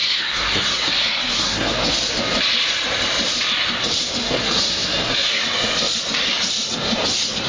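Narrow-gauge forest-railway steam locomotive working past under steam: a steady hiss of escaping steam with regular exhaust chuffs.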